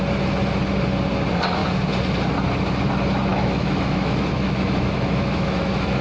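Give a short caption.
Kobelco crawler excavator's diesel engine running steadily under working load as the arm and bucket move.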